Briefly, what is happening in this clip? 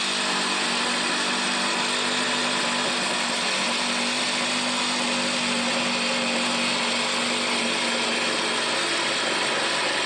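Cordless reciprocating saw cutting through a sheet of OSB, running steadily under load.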